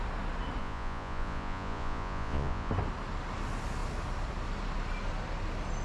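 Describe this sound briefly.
Steady city road traffic: motor vehicles running past on a busy street, with a constant low rumble.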